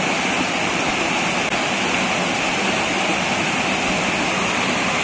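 Waterfall's rushing water, a steady, unbroken rush.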